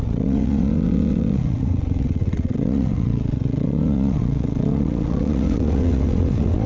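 Yamaha WR250 dirt bike engine revving up and down as the bike rides through a shallow creek crossing, its pitch rising and falling several times.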